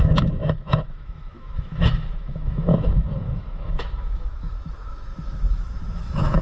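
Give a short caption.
Mountain coaster cart riding up the lift track.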